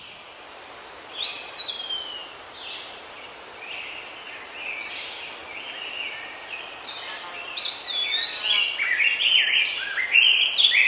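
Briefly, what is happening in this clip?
Small birds singing and calling in short repeated chirping phrases, over a steady trickle of water running under ice.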